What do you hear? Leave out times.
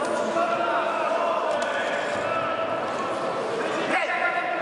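Voices of spectators and corners shouting and talking over one another in a reverberant hall.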